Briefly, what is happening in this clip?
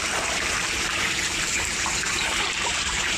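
Steady trickling of water in a swimming pool.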